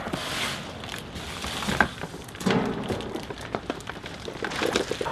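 Cardboard being handled: rustling and scraping of box flaps and packing inserts, with a few knocks.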